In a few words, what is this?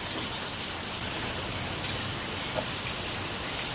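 insects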